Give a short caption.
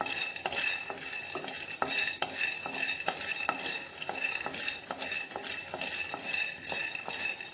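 Spatula stirring raw peanuts as they dry-roast in a kadai.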